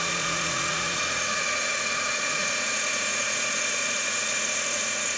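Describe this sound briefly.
A CNC milling machine running an 8 mm end mill through ABS plastic under flood coolant: a steady spindle whine with the cutter chewing through the plastic.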